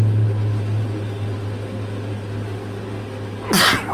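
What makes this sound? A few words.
sneeze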